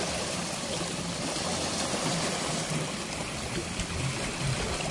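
River water running and splashing against the edge of a concrete weir apron, a steady wash of water.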